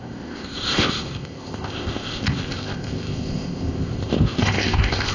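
Boat motor running as a low steady hum that comes in about two and a half seconds in, with a few short knocks.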